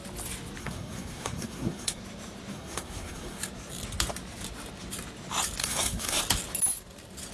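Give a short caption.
Metal tire-changing tools clinking, clanking and scraping as they are handled and set down around a dirt bike wheel on a concrete floor.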